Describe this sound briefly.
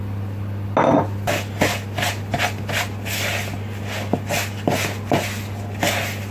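Wooden spoon creaming soft low-fat spread and caster sugar in a plastic mixing bowl.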